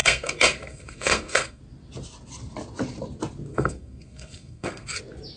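Plastic toy dart shotgun being handled and worked, its parts clacking: four sharp clacks in the first two seconds, then lighter clicks and rustling.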